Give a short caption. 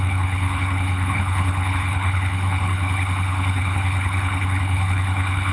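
Sandrail's engine running steadily as it drives along the road at an even speed.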